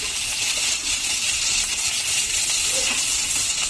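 Sliced onion and frozen green peas sizzling in hot oil in a frying pan, a steady hiss.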